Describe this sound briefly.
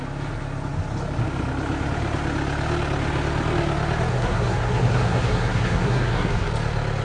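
Off-road vehicle engines running at low speed on a muddy trail, across several short clips.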